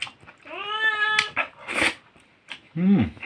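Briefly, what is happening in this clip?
A cat meowing.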